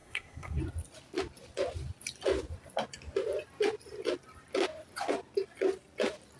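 Mouth chewing crispy pata (deep-fried pork knuckle), with irregular crunches and wet mouth sounds two or three times a second.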